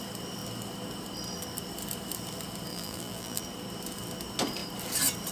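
Steady low hiss of the Ooni Koda's propane-fired flame, with a light click about three-quarters of the way in and a short metal scrape a moment later as the metal turning peel goes back into the oven.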